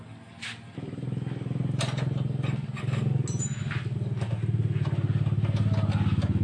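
A small engine or motor starts about half a second in and runs steadily with an even pulse, growing a little louder. A few clicks and knocks come from hand work on metal.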